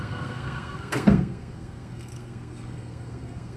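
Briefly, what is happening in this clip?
Supplement vending machine dispensing an order: a motor whine rises and falls.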